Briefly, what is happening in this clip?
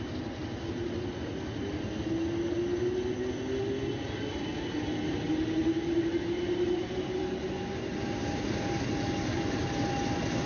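Passenger coaches of a railtour rolling slowly past on the rails.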